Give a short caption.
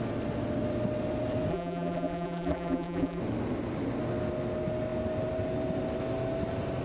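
Honda CB400 Super Four's inline-four engine running while riding, with wind noise.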